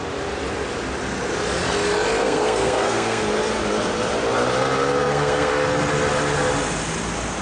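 A motor vehicle's engine running in street traffic, getting louder from about two seconds in as its note rises slowly, then holding.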